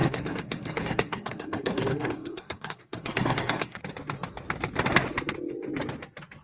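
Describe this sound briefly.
A flock of lotan pigeons cooing, low rolling coos repeating one after another.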